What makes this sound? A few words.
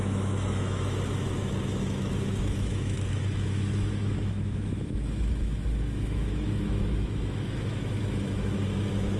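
lawn mower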